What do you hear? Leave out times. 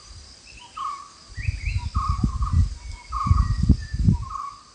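Birds calling outdoors.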